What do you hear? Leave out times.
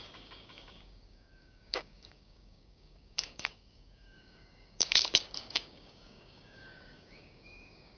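Irregular sharp clicks, about a dozen.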